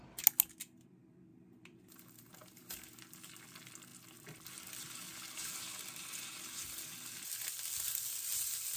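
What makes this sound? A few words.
frying food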